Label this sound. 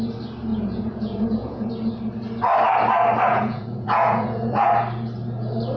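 dog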